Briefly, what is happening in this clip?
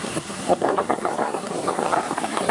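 Driving noise heard from inside a moving car.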